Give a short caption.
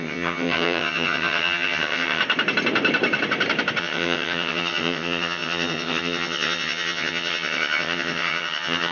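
Diesel engine of a truck-mounted grapple crane running with a rapid, even knock, mixed with indistinct voices.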